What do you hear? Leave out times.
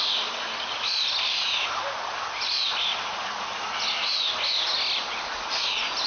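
Small birds chirping and twittering in quick, irregular runs over a steady faint hiss.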